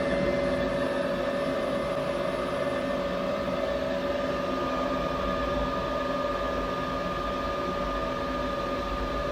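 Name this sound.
CNC mill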